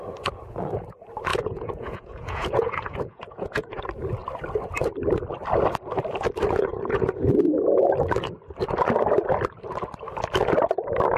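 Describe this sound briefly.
Water sloshing and gurgling around a camera dipped in and out at the surface, muffled and bubbly, with frequent sharp clicks and knocks.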